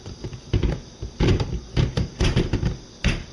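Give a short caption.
Several knocks and clatters of a glass blender jar being handled.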